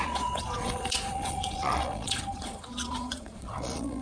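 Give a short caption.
A person chewing and biting food close to the microphone, with many small crunchy clicks and mouth sounds.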